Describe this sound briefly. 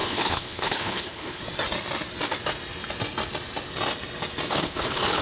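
Aerosol spray can of clear lacquer hissing as a coat of finish is sprayed onto bare wood: a long, nearly continuous high hiss with brief breaks.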